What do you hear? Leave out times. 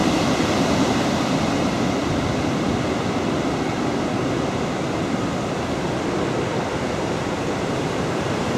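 Storm wind from Hurricane Irene rushing through birch and pine trees.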